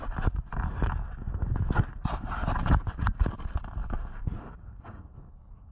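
Rapid irregular knocks and scrapes of a freshly caught peacock bass being handled, its body and tail slapping against the hand and the boat's fibreglass deck. The noise starts suddenly and dies down about four and a half seconds in.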